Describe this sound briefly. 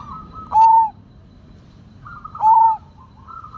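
Sumbawa zebra dove (perkutut) singing.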